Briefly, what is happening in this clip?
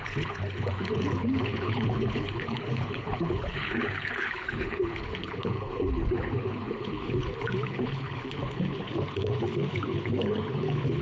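Muffled underwater sound from a camera below the surface.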